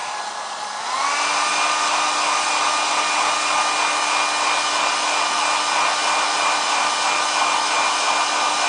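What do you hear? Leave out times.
Hand-held hair dryer blowing with a motor whine.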